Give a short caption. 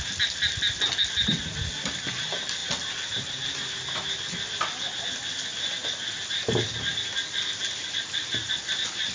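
A chorus of frogs calling steadily from rain-flooded rice paddies, a continuous pulsing trill, with a few dull knocks now and then.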